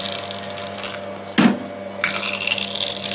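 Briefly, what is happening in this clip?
Hot tea poured from a teapot into small tulip-shaped glass tea glasses, a faint trickling pour, with several sharp clinks of glass and metal teaspoon.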